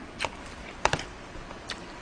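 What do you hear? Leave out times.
Metal spoon clicking and scraping against a black earthenware pot of stew and plastic side-dish containers, in scattered sharp clinks, between short bouts of chewing.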